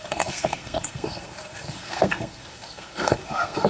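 Hands packing pieces of corn, vegetables and chicken into large glass jars: irregular knocks and clunks of food against the glass, the loudest about two seconds in.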